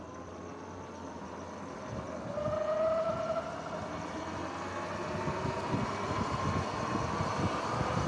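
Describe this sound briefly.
Sur-Ron X electric dirt bike's drivetrain whining as it accelerates from a stop.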